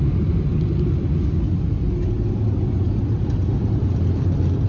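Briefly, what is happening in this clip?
Loud, steady low rumble of a running machine or vehicle, with no clear changes.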